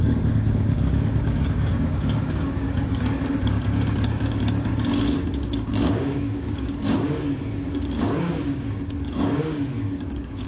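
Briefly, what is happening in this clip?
Yamaha YZF-R1 (RN04) 998 cc inline-four running on a K-Factory titanium full exhaust and Keihin FCR41 carburettors with open funnels. It idles steadily.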